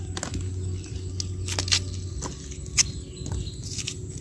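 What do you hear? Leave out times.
Cleaver cutting a fresh bamboo shoot: scattered crisp cuts and knocks over a low hum.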